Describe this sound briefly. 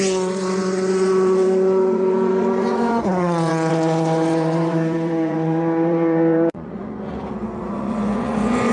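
JAF F4 formula car engines accelerating hard, the pitch climbing through each gear and dropping at every upshift.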